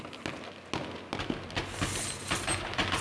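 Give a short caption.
Aerial fireworks of a Maltese kaxxa infernali.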